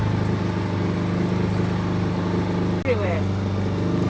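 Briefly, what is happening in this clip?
Small outboard motor driving a tour boat, running steadily at cruising throttle.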